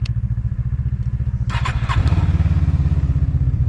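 Snowmobile engine running under way, its note stepping up in pitch and loudness a little after two seconds in as the throttle opens. A few short sharp clatters come just before the rise.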